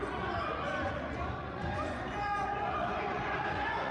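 Echoing gymnasium noise during a wrestling bout: scattered voices from the crowd and mat side, with dull thuds from the wrestlers' feet and bodies on the mat.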